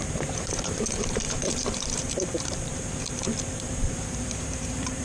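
Light, scattered clicks and ticks of a small catfish being handled and unhooked by hand on a fishing line.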